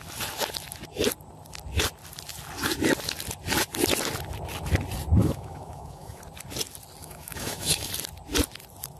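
Hands squeezing and folding a large batch of slime with clay and makeup mixed in: irregular wet crackles and pops, with a quieter patch past the middle and one loud pop near the end.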